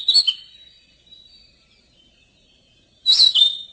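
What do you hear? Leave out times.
Small birds chirping.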